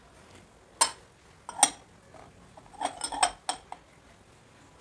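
Glass and porcelain clinking as an inverted glass funnel is set down over a china dish: two sharp clinks about a second and one and a half seconds in, then a run of lighter clinks and knocks around two and a half to three and a half seconds in.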